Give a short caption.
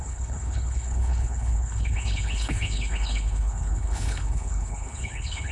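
Woodland ambience: a steady high insect drone.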